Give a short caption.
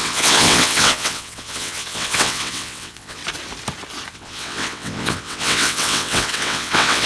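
Clear plastic cling wrap being pulled off a package by hand, crinkling and tearing in irregular bursts.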